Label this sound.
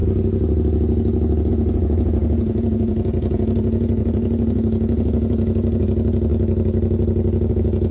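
motorcycle exhaust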